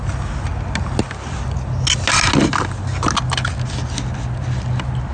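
Clicks and light scraping from objects being handled on a hard surface: one sharp click about half a second in, then a quick cluster of clicks and scrapes over about a second. A steady low hum lies underneath.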